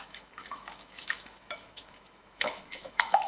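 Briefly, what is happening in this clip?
Sharp clinks of glass and a wire whisk against a glass mixing bowl, a spaced run in the first part.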